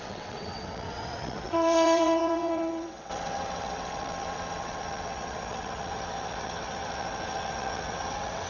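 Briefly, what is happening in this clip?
EMD GT22 diesel-electric locomotive pulling away with a passenger train.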